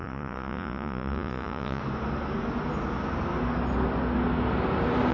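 MAN NG272 articulated diesel bus pulling away from a stop and accelerating past, its engine growing steadily louder, with road noise.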